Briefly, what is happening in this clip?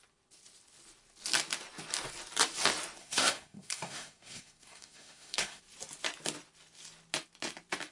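Bubble wrap being pulled and torn away by hand, crinkling and tearing in irregular bursts with short pauses.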